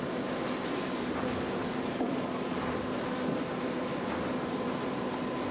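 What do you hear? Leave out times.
Optical tomato sorter-sizer running: grooved brush rollers singulating tomatoes onto roller conveyor lanes, making a steady, dense mechanical clatter and whir. A few faint steady hums and a thin high whine run through it.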